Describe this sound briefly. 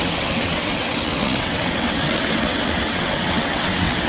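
Steady rushing of a small mountain-river waterfall, white water cascading over rock ledges into a pool.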